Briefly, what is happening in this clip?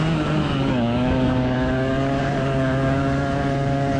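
100cc two-stroke kart engine under hard throttle.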